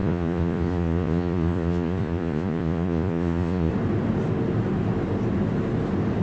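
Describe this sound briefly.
Steady loud rumble and hiss of a moving vehicle heard from inside.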